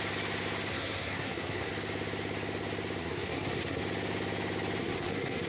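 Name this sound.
band saw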